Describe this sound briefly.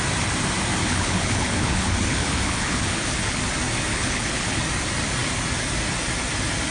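Istobal M12 rollover car wash running: a low machine rumble.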